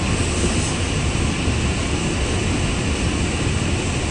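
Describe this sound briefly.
Steady running rumble of an Alishan Forest Railway train on its narrow-gauge track, heard inside a passenger carriage, with a few faint clicks.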